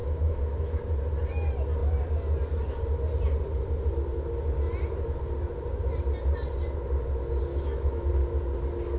Guishan Dist., Taoyuan City - In the car
In the car, Taoyuan International Airport MRT, from National Taiwan Sport University Station to Chang Gung Memorial Hospital Station
Taoyuan City, Guishan District, 文化一路75號